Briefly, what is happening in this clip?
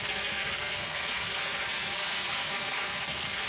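A loud, steady, engine-like drone: a dense hiss over a hum of several held tones, unchanging throughout.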